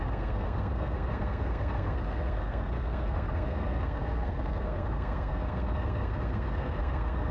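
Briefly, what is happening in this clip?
Engine of a winged dirt-track race car running at speed, heard from the onboard camera as a loud, steady drone mixed with wind rush, with no clear changes in pitch.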